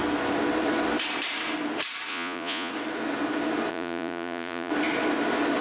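Steady mechanical hum of a running machine with a few sharp metal knocks as steel parts are handled. The hum cuts off abruptly near the end.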